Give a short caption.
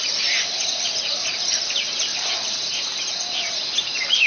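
Outdoor ambience of wild birds: many short, high-pitched chirps and calls scattered throughout.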